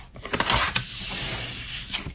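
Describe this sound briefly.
Origami paper being handled and folded by hand.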